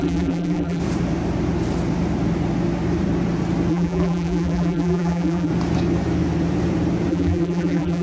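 Steady low mechanical hum with two held low tones, unchanging throughout, with a few faint, brief rustles of bed sheets being tucked in.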